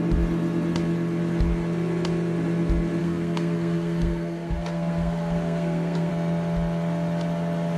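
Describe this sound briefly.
Motorboat engine running at a steady pitch under way, with irregular low thuds and a steady wash of water noise.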